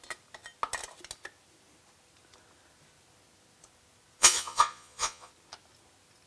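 Light metallic clinks and taps of a radiator brace's inner metal plate being worked into place between a motorcycle radiator and its frame. A scatter of small clicks comes first, then a louder cluster of three or four clinks about four and a half seconds in.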